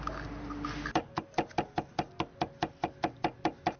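Steel cleaver chopping garlic on a thick wooden chopping block. Quick, even strikes come about five a second, starting about a second in and stopping near the end.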